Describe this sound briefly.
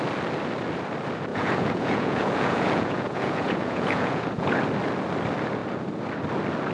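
Wind rushing over the microphone of a camera mounted on the outside of a moving car, with road noise from the drive underneath.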